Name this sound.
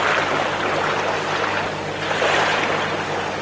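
waves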